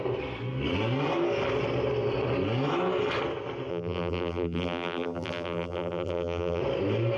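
BMW F13 M6's twin-turbo V8 revving through an Armytrix valve-controlled exhaust while stationary: about five quick throttle blips, each rising in pitch and dropping back to idle. Two sharp cracks come between the blips.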